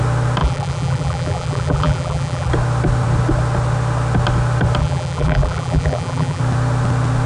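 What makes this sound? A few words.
computer clicks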